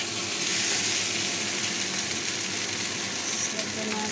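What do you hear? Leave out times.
Fried rice sizzling in a wok while a metal spatula stirs and scrapes through it, with irregular clicks of the spatula against the pan. A few louder knocks come close together late on.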